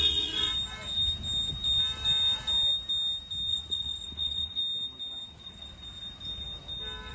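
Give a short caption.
Car horns toot repeatedly in stalled traffic, with voices.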